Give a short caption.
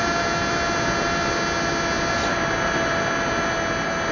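Electric motor and propeller of a radio-controlled Drifter ultralight model plane running steadily in flight, heard through the onboard camera as a constant whine over wind hiss.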